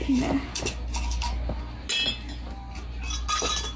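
Glass jar of cotton swabs being handled, giving a few sharp clinks and knocks: the loudest about two seconds in and another short cluster near the end.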